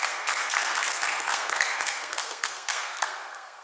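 Audience applauding. It breaks out suddenly and dies away over about three seconds.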